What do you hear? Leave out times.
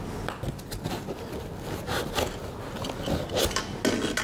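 3D printer parts being handled and lifted out of a cardboard box: scattered knocks, clicks and scrapes against the cardboard and each other.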